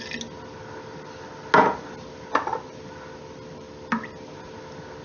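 A thin stream of water trickling into a small metal pot of milk at the very start. About two seconds in, a sharp knock of a glass tea glass set down on a hard tabletop, the loudest sound. Then two lighter clinks of glassware.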